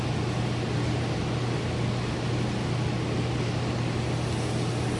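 Steady low electrical hum over an even hiss: aquarium equipment running.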